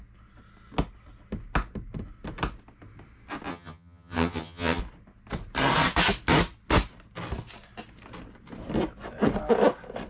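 Cardboard packaging being handled and worked open by hand: scattered knocks and thuds, then a run of loud scraping and rustling around the middle, with more irregular handling noise toward the end.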